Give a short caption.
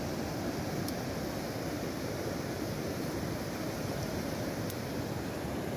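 Muddy floodwater from an overflowing reservoir rushing over a rocky spillway ledge, a steady, unbroken rushing noise.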